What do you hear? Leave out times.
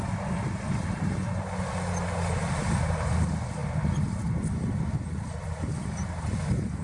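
Diesel engines of heavy earthmoving machinery running continuously while working soil, the engine note rising and falling a little with load.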